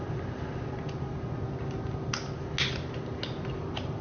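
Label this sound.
clicks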